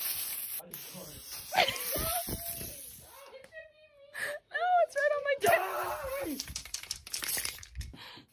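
Teenagers shrieking and laughing in a playful scuffle, with high-pitched squeals including one held note in the middle. The camera is rubbed and knocked as it is grabbed and jostled.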